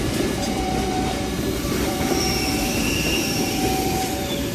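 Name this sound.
train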